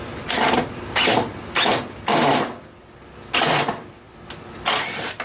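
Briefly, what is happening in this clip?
Power drill-driver driving screws into the wooden corner braces of a plywood frame.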